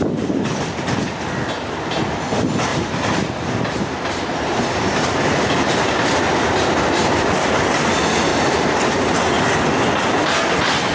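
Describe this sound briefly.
WCAM-2P dual-current electric locomotive running light.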